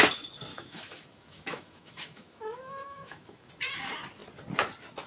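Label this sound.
kitten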